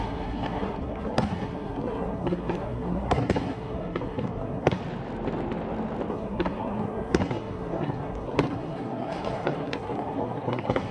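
Fireworks display: aerial shells bursting in sharp bangs about once a second, irregularly spaced, over a steady low rumble.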